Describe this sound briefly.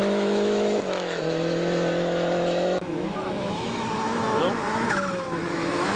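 Rally cars driven flat out on gravel stages, engines revving up and falling back through gear changes. There are several separate passes.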